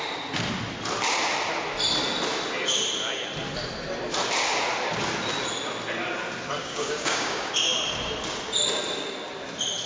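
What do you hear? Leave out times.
A squash rally.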